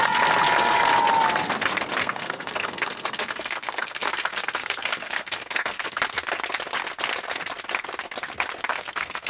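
A group of people clapping, a dense patter of hand claps that grows gradually quieter.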